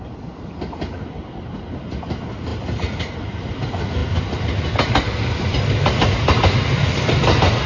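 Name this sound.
train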